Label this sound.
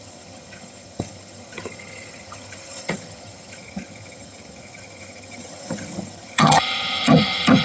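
mains hum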